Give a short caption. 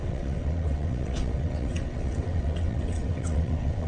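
Close-miked eating sounds: wet smacks and small clicks of chewing, and of fingers picking through a bowl of shrimp and broccoli in garlic butter sauce, over a steady low hum.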